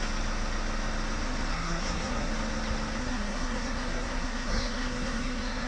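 Steady motor hum with a constant low tone and no change in speed. A faint, thin high whine joins about four and a half seconds in.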